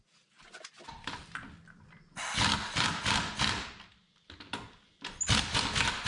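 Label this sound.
impact wrench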